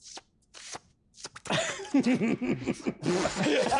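A few short, sharp breaths or hisses, then loud laughter from several men starting about one and a half seconds in.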